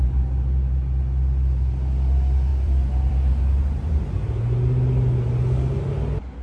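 A motor vehicle's engine rumbling low and close, shifting up to a somewhat higher pitch about four seconds in; the sound cuts off abruptly near the end.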